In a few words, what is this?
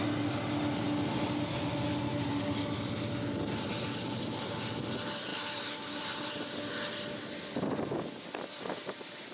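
diesel locomotive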